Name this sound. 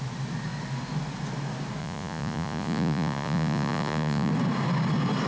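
tram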